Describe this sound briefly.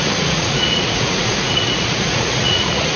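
Steady rushing of a nearby forest stream.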